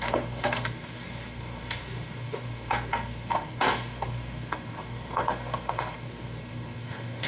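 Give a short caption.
Scattered small clicks and taps of a screwdriver and fingers working the screws and plastic cover of a laptop's hard-drive bay.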